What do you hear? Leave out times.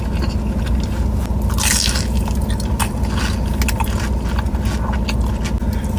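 Close-up eating sounds: a person chewing big mouthfuls of fried food, with crisp crunches now and then, over a steady low hum.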